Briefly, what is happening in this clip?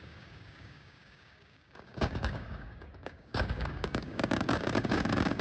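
Daytime aerial fireworks bursting overhead.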